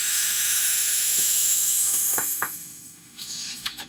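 A person blowing hard into the valve of a small inflatable plastic flamingo float, which is hard to blow up: one long rushing breath of about two and a half seconds that fades out, a few faint plastic clicks, then a shorter breath near the end.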